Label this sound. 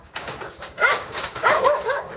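dog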